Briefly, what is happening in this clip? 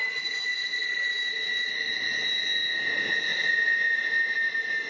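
Steel wheels of a passing train of flatcars squealing against the rail as the train rounds the curve of a viaduct: several steady high squeal tones that drift slightly lower in pitch, over the rumble of the rolling cars.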